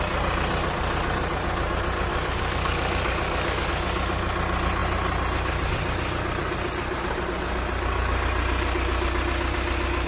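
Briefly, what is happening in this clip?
Powertrac Euro 55 tractor's diesel engine running steadily at low speed. A few sharp clunks cut through it.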